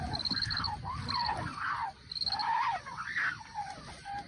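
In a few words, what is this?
insect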